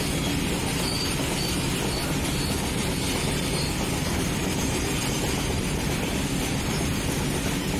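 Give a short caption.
Loaded covered cement hopper wagons of a freight train rolling past, a steady running noise of steel wheels on rails.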